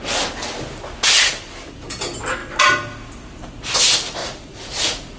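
A person sniffing in short bursts, four times, with light clicks and a ringing metal clink about two and a half seconds in.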